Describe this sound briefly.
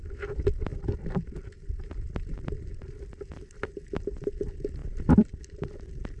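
Underwater sound heard through a camera housing: a steady low hum scattered with sharp clicks and knocks as a spear shaft and gloved hands work among reef coral.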